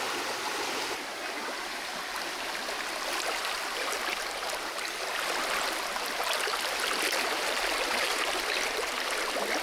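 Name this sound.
stream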